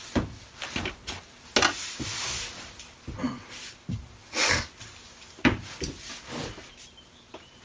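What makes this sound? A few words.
hand tools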